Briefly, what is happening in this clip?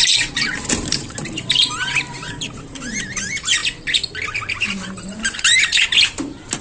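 A flock of budgerigars chattering: a dense, overlapping stream of short chirps and squawks.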